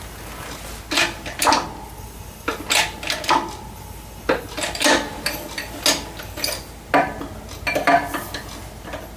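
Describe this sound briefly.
Hydraulic bottle jack in a shop press being pumped by hand.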